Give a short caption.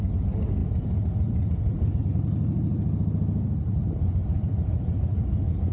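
Harley-Davidson motorcycle's V-twin engine running steadily as the bike is ridden at low speed, with a deep, even firing pulse.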